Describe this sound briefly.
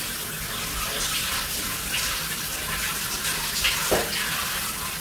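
Shower water running steadily and splashing in a tiled shower cubicle, with a few short knocks from scrubbing against the walls.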